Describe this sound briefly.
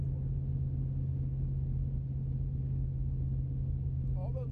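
Car interior noise while driving: a steady low road rumble under a droning engine tone.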